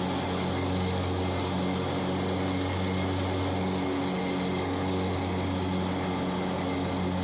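John Deere X724 garden tractor running steadily under load while mowing, its engine giving a constant low hum with a pulsing drone and the spinning mower deck adding a steady rushing hiss.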